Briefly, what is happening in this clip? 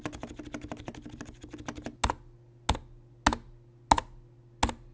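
Typing on a Niz Plum Atom 66 electro-capacitive keyboard, its rubber-dome switches fitted with extra springs on the alpha keys. Quick, steady keystrokes run for most of the stretch.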